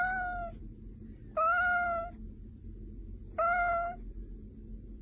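Domestic cat meowing three times, short, evenly pitched calls about a second and a half apart, over a steady low rumble that cuts off near the end.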